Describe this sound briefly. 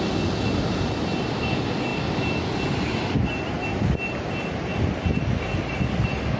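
Steady low rumble of wind on the microphone.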